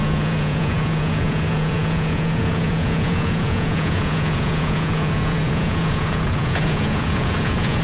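Rally car engine running flat out inside the cabin, a steady engine note over the rush and rattle of gravel under the tyres, with a brief dip about six and a half seconds in.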